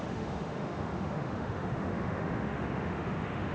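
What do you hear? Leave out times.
Steady rushing of surf washing onto a sandy beach.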